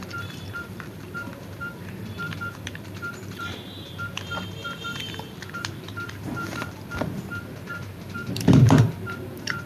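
Plastic 3x3 speed cube being turned by hand with faint clicks, then a loud double thump about nine seconds in as the cube is put down on the table. A faint high beep repeats two or three times a second throughout.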